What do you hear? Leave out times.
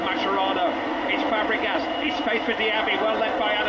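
Televised football match: steady stadium crowd noise with a commentator's voice coming and going.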